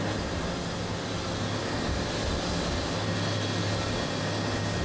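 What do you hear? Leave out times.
CNC machining center milling hardened SKD61 die steel with a small end mill spinning at 8,000 rpm.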